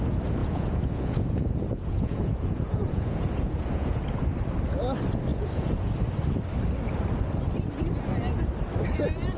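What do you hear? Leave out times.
Steady wind rumbling on the camera microphone over the wash of small ocean waves breaking and swirling in the shallows.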